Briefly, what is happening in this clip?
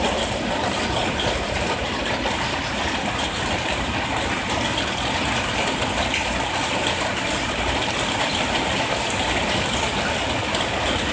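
Steady monsoon rain falling, an even hiss without a break.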